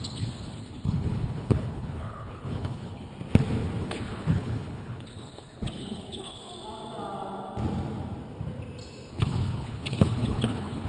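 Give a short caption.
Basketball bouncing and thudding on an indoor gym court during play, with short high squeaks from players' shoes and voices calling out, all echoing in the large hall.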